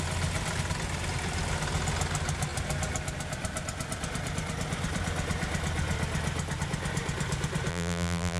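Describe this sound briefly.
Engines of vintage farm tractors running at low speed as a line of them drives slowly past one after another, a steady low rumble throughout.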